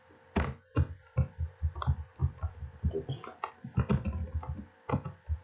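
Computer keyboard typing: a run of uneven key strikes, several a second, with short pauses between bursts.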